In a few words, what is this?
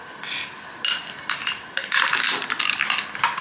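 clicks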